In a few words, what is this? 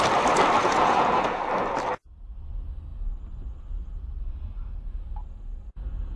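car crash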